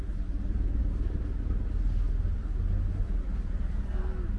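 Outdoor crowd ambience: a steady low rumble with faint voices, one rising and falling near the end.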